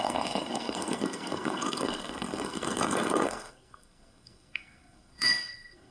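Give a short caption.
Rustling and scraping.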